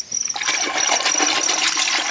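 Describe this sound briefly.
Curd being churned by hand with a wooden churning stick in a steel pot: the thick, frothy curd sloshes and splashes as the stick is twirled, churning it to separate butter for ghee.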